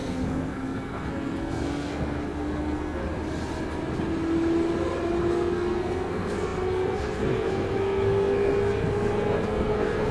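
JR 213 series electric train's traction motors and gearing whining under power inside the motor car, the tone climbing steadily in pitch as the train gains speed, over the running rumble of the wheels. A few faint clicks sound from the running gear.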